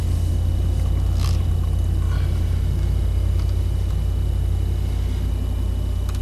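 2009 Dodge Ram 1500's 5.7-litre Hemi V8 with dual exhaust idling after being started, a steady deep rumble heard from inside the cab.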